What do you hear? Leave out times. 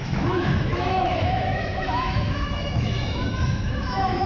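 Basketball dribbled on a hardwood gym floor, a run of repeated bounces, with indistinct players' and spectators' voices echoing in the large hall.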